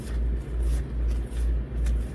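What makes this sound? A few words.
trading cards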